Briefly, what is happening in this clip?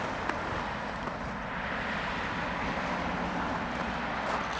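Steady outdoor road-traffic noise, the hiss and rumble of cars passing on a nearby street.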